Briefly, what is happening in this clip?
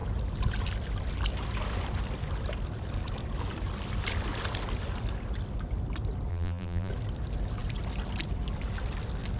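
Wind buffeting the microphone as a steady low rumble, with the harbour water faintly audible beneath it.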